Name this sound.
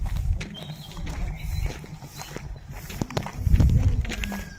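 footsteps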